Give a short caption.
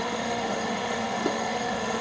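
Electric stand mixer running steadily at a low setting, its whisk beating egg-white royal icing in a glass bowl.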